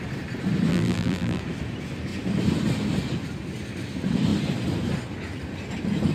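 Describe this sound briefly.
Freight train of tank cars rolling past.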